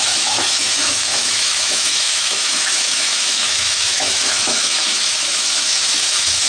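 Chunks of cauliflower, potato and papaya sizzling steadily in hot oil in a kadai while a metal spatula stirs them, scraping against the pan now and then, most sharply about four to five seconds in.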